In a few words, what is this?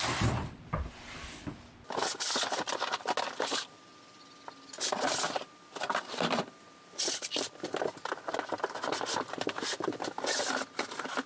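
storage bins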